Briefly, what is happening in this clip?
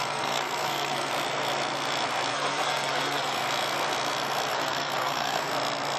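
LG QAO75CBF rotary compressor running steadily: a constant low hum under a loud, even noise.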